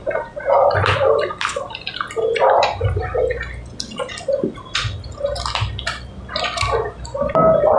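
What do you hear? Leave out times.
Close-up wet chewing and lip-smacking of people eating chicken and rice by hand.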